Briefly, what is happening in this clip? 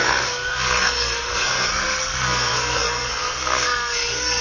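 Radio-controlled model helicopter flying 3D aerobatics: a steady whine whose pitch rises and falls repeatedly as the rotor speed and load change through the manoeuvres.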